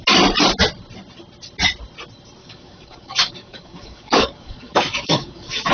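Irregular metal knocks, clanks and scrapes: a serving-dish lid being jammed and levered against a cash register's lock to force it open, without success.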